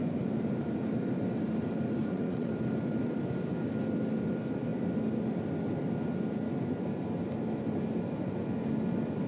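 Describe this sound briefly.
Airbus A330 jet engines spooling up to takeoff power, heard from inside the cabin.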